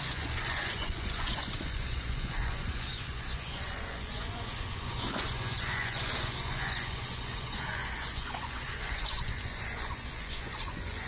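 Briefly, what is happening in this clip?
Outdoor ambience.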